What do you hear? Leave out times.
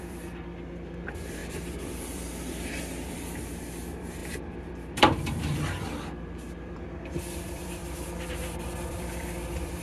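Wet cloth wiping the plastic and glass inside of a refrigerator, a hissing rub in long strokes, with scattered knocks and clicks from handling shelves and drawers.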